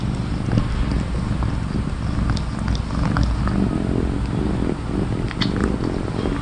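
Cat purring steadily, a low pulsing rumble, with a few faint clicks of licking as one cat grooms the other.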